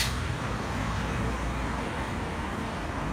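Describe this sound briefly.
Steady road traffic noise from heavy vehicles, a low engine rumble that swells and eases as they pass.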